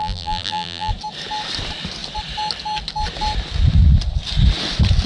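Metal detector sounding rapid short beeps at one mid pitch, the signal of metal in the ground under the coil; the beeping stops about three seconds in, followed by a few low thuds.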